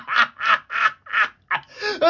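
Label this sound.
laughter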